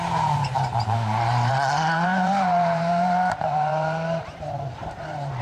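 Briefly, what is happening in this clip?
Rally car engine revving hard through a corner.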